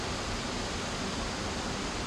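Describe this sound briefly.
Underground cave stream rushing steadily, an even noise of running water with no breaks.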